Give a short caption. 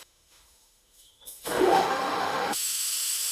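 Metal lathe turning a steel shaft, the cutting tool taking chips off with a steady high-pitched whine and hiss.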